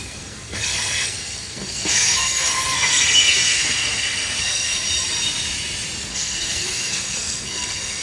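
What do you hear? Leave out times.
Freight-car wheels squealing as a mixed freight train rolls slowly through a tight curve: the flanges grind against the rail in several high, wavering tones over the rumble of the wheels on the track.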